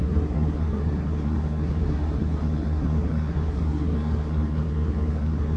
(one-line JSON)
{"title": "berlin: friedelstraße - the city, the country & me: sewer works", "date": "2013-11-01 09:50:00", "description": "generator of a mobile concrete plant\nthe city, the country & me: november 1, 2013", "latitude": "52.49", "longitude": "13.43", "altitude": "46", "timezone": "Europe/Berlin"}